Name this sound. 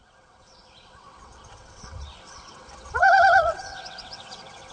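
bird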